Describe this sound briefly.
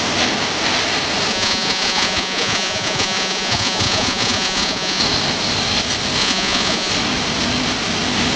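Crowd noise from a large audience: a steady, dense wash of sound with no break.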